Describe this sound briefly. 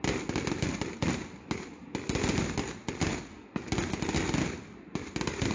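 Aerial fireworks display.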